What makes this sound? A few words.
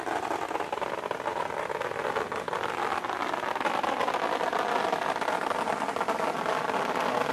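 firecrackers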